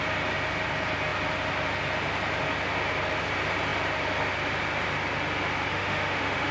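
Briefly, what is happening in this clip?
A large vehicle engine running steadily at one speed, a constant hum with no revving or breaks, most likely the flatbed tow truck's engine idling while its bed is tilted for winching.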